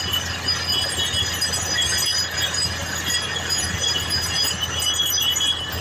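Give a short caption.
Truck-mounted borewell drilling rig running steadily while drilling: a low engine hum under high, steady ringing tones from the drill string.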